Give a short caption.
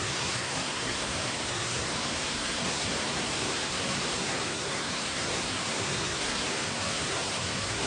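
Milwaukee M18 FUEL 2980-20 brushless cordless 6-inch angle grinder running without pause while its disc cuts into a rusty steel door frame and hinge. It makes a steady, even hiss at an unchanging level. The blade is worn and cutting the steel slowly, the kind of work that overheats the grinder's batteries.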